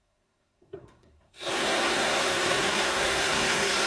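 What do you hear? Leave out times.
Cordless drill turning a Marcrist PG750X dry diamond tile bit, grinding a hole into a glazed wall tile through a steel guide.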